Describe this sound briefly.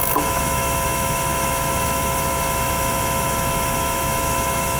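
A 42 kHz ultrasonic cleaner running with its water bath agitated: a steady electric hum made of several held tones over a high hiss.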